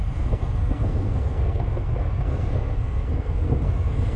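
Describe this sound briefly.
Wind buffeting the microphone of a camera carried on a moving bicycle: a loud, steady low rumble.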